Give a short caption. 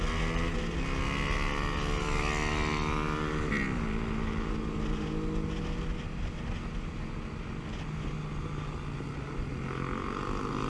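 Motorcycle engine heard from the rider's own bike at speed, accelerating: its pitch climbs and drops back at each gear change, several times.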